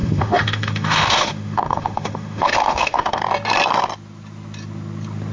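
Small steel parts from dismantled circuit breakers clinking and rattling in several bursts as they are gathered up by hand and tipped into a paper cup for weighing. A steady low electrical hum runs underneath.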